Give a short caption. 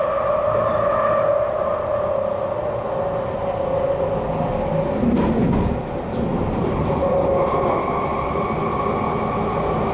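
Kawasaki C151 metro train heard from inside the carriage: the whine of its GTO-VVVF traction inverter over wheel-on-rail running noise.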